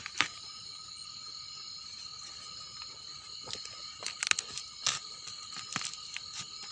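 Scattered sharp clicks and crackles of hands handling freshly picked termite mushrooms and dry twigs, in clusters near the start and around the middle, over a steady high-pitched chorus of night insects.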